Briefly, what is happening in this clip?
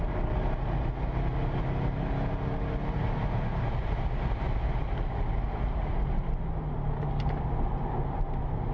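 C5 Corvette Z06's LS6 V8 running hard on a road course, heard from inside the cabin with road noise.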